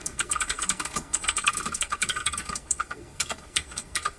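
Typing on a computer keyboard: a quick run of key clicks for about three seconds, then a few more scattered keystrokes near the end.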